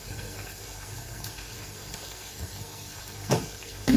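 A metal spoon taps twice, sharply, near the end as yogurt is spooned from a tub into an aluminium karahi of cooking chicken. Underneath is a faint low hum.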